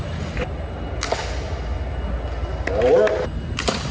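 Two sharp gunshot reports, about a second in and again near the end, each followed by a short ring of reverberation from the large hall.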